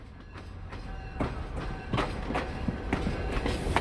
Duncan, B.C. - VIA Rail Train, Duncan station
VIA passenger train stops in Duncan on its way from Courtenay to Victoria. Binaural recording.
17 January 2010, ~22:00